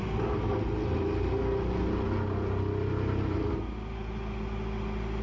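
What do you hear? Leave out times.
Hamm HD90K vibratory tandem roller's diesel engine running while the roller is driven.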